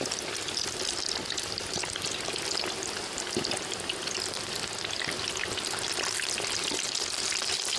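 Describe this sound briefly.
Flour-battered chicken legs deep-frying in hot oil in a wok.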